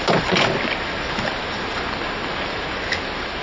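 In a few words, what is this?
knock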